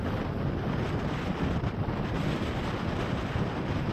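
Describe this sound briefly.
Steady, loud wind rush buffeting the microphone of a motorcycle riding at speed, with road and traffic noise beneath.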